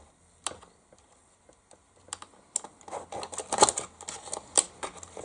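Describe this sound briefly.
Irregular clicks and taps of hands handling the plastic body and chassis of a 1/16 scale RC truck while tucking wires into place, busier in a couple of short stretches.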